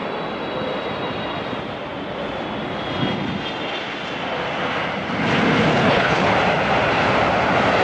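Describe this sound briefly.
EgyptAir Boeing 777 jet engines just after touchdown as the airliner rolls out down the runway.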